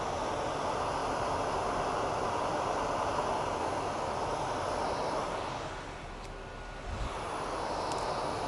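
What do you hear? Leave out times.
Lathe running steadily with a pen blank spinning between centers, a constant mechanical hum.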